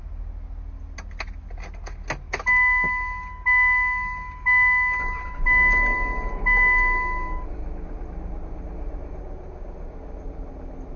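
Keys rattling and clicking, then a dashboard warning chime sounding five times about a second apart, each ding fading, over a steady low hum inside a 2002 Land Rover Freelander's cabin.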